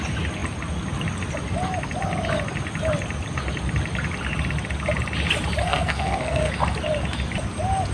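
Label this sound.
dove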